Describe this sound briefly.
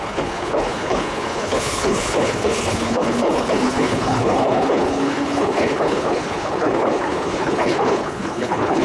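Electric commuter train rolling slowly, its wheels clacking unevenly over rail joints.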